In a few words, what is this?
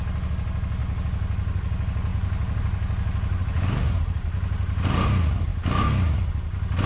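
motorcycle engine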